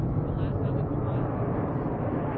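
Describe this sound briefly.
A formation of Blue Angels F/A-18 Hornet jets flying overhead.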